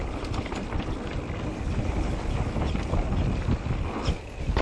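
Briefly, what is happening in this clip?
Mountain bike descending a dirt forest trail: wind rumble on the microphone and tyres on dirt, with frequent short knocks and rattles from the bike over bumps.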